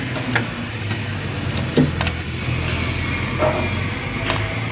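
Ignition key clicking and rattling in a road roller's key switch as it is turned several times, with no cranking from the starter: the ignition switch is faulty.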